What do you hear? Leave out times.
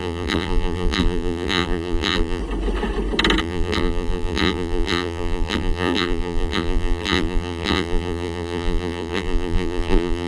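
Steady rushing wind and water noise aboard a heeled-over sailing yacht.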